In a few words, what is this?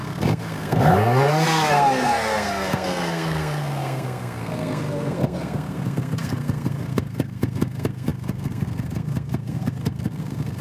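motorcycle engine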